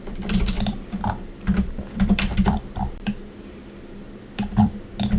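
Computer keyboard keystrokes: irregular, short clicks of keys pressed as shortcuts, some in quick pairs.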